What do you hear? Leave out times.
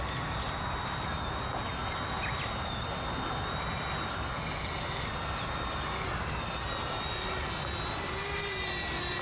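The twin electric ducted fans of a small RC model jet give a thin, high, wavering whine.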